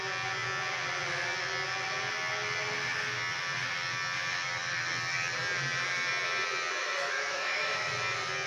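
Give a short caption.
Electric hair clippers running steadily while shaving the hair on the sides and back of the head.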